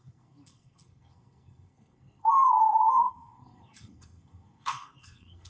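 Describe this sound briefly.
Zebra dove (perkutut) cooing.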